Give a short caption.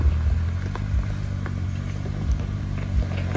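Off-road vehicle engine running low and steady.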